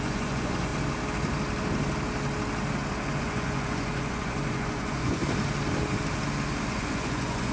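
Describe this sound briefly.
Heavy diesel engine running steadily, with a low hum.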